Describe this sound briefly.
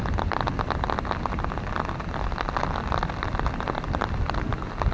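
Rain falling on an umbrella held just overhead: a dense, steady run of drop hits.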